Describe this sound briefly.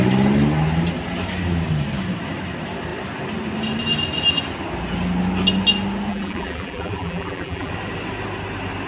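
Heavy diesel truck engines running at low speed through a steep hairpin bend.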